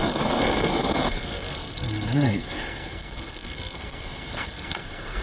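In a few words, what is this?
ratchet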